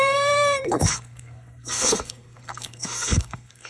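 Boston terrier howling: one long drawn-out note that rises slowly in pitch and breaks off about a second in. It is followed by three short, quieter noisy bursts.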